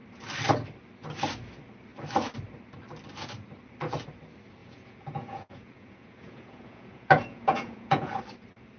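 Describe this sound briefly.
A kitchen cleaver cutting celery on a cutting board.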